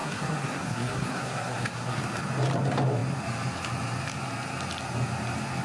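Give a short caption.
Automatic flow-wrap packaging machine running with a steady mechanical hum as it folds and seals rice cakes into plastic film.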